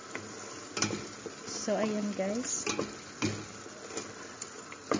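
A wooden spatula stirring a thick masala in a stainless steel pot. The sauce sizzles steadily, with several sharp scrapes and knocks of the spatula against the pot.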